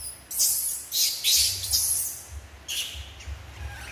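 Baby macaque giving a series of short, high-pitched squeals, mostly in the first two seconds, with a fainter one about three seconds in.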